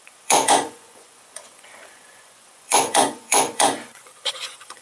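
Click-type torque wrench, set to 45 ft-lb, clicking as it reaches torque on the coilover's lower shock bolt: two sharp clicks about half a second in, then four more in quick pairs about three seconds in.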